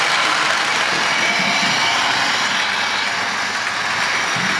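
Sound decoder in an OO gauge model of an NIR class 111 diesel locomotive playing its diesel engine sound through the model's small speaker as the train runs, a steady mechanical hum and hiss that grows slightly quieter.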